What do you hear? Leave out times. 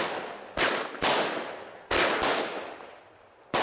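Lesli Showbrick consumer firework batteries firing shot after shot.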